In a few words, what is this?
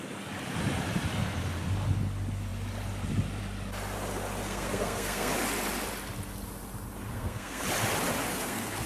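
sea waves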